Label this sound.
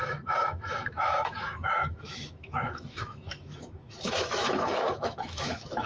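panting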